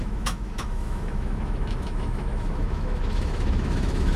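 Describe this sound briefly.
Class 101 diesel multiple unit running, heard from on board.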